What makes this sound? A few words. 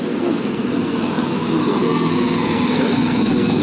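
engine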